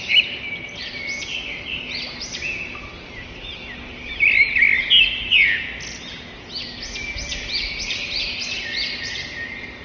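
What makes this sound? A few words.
birds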